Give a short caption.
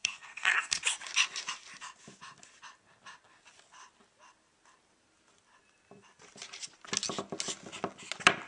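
Boston terrier panting and growling in rapid, rasping bursts, three long spells separated by short pauses.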